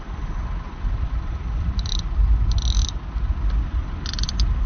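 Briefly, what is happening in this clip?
Wind rumbling over the microphone. Five short, high-pitched buzzes cut through, in two groups.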